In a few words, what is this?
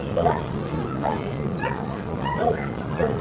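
dog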